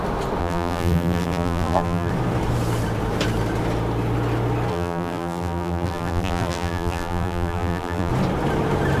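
Steady engine drone and road noise inside the cab of a Bailey Adamo 75-4T motorhome on the move, with a few faint ticks.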